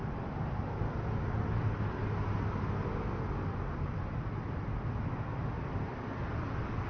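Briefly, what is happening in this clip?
City street ambience beside a road: steady traffic noise from passing vehicles, with people's voices in the background.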